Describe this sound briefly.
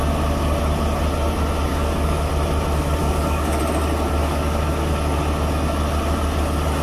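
Hydraulic breaker on a Doosan DX530LC-5 excavator hammering rock in rapid, continuous blows, over the excavator's engine running under load. This is a test run after a repair.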